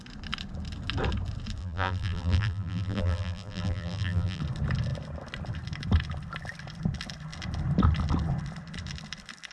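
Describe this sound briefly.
Underwater sound picked up by a diving camera: a low, uneven rumble of water moving past the housing with scattered crackling clicks.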